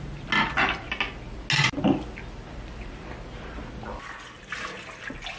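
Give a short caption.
Dishes and cutlery clinking and knocking in three quick clusters, the first the loudest.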